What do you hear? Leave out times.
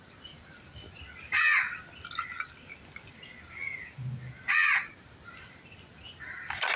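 A crow cawing several times.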